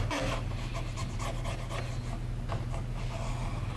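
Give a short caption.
Light scratching and scattered sharp clicks of a thin tool and fingertips working on the inside of an opened iPhone 7.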